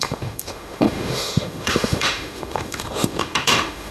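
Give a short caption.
Two people chewing and biting into a spicy noodle salad with shrimp, with irregular sharp mouth clicks and crunches.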